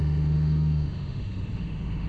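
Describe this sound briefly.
Cummins ISX diesel in a Kenworth W900L tractor pulling away and running up through the gears. The engine note climbs and dips back at each of about three gear changes, with a high whine rising and falling along with each pull.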